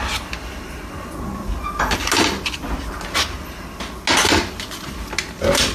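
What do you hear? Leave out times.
Thin plastic panels of a stackable cube organiser being handled and moved against each other: irregular knocks, clicks and scrapes.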